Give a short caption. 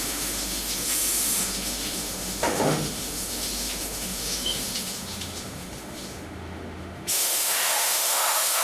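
Flood coolant spraying and splashing over a steel plate and vise inside the enclosure of a Haas Mini Mill 2.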